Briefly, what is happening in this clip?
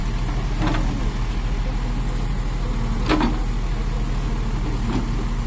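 JCB backhoe loader's diesel engine running steadily under digging work, with four sharp clanks spread through as the steel backhoe bucket strikes and scrapes the stony soil.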